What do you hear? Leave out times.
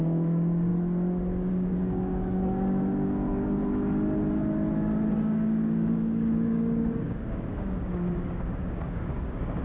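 Renault Clio 182's 2.0-litre four-cylinder engine with a cone filter intake, heard from inside the cabin, pulling hard at speed on track.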